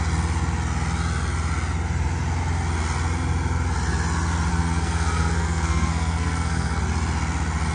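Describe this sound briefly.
New Holland 640 tractor's diesel engine running steadily under load as it pulls a heavily loaded trolley of maize through soft, rain-wet ground where it keeps getting stuck.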